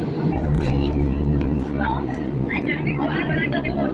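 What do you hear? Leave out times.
Steady low roar of an Airbus A320-family airliner cabin in cruise, from the engines and airflow, with faint indistinct passenger voices underneath.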